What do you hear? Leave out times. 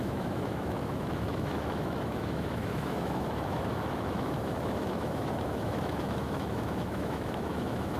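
A vehicle driving at a steady speed: a constant mix of engine hum and road noise with no change in pitch.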